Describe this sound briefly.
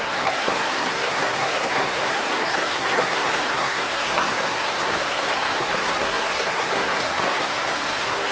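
Fast-flowing creek water rushing steadily, heard by a camera submerged in a small pool of the stream.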